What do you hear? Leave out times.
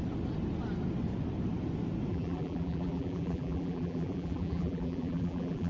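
Steady low rumble and hiss of a passenger airliner's cabin, unchanging throughout, with a few faint clicks.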